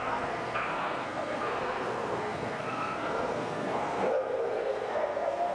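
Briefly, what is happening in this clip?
Dogs yipping and barking in short, high calls over continuous crowd chatter.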